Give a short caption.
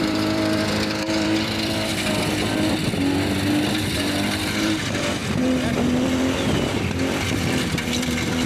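Mercedes-Benz W124 coupe engine held at high revs in a burnout, its pitch wavering up and down as the throttle is worked. Under it the spinning rear tyre hisses and squeals on the concrete.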